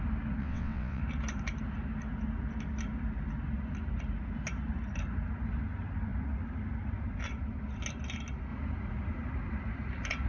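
Light metallic clicks and scrapes of a metal fence clip, bolt and nut being handled and fitted onto a steel post and a PVC-coated wire mesh panel, about ten scattered clicks with one sharper click near the end. A steady low rumble underneath.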